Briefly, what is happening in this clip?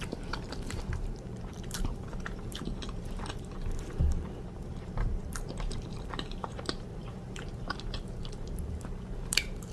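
Close-miked chewing and mouth sounds of a person eating tender pork roast, with scattered sharp clicks and clinks.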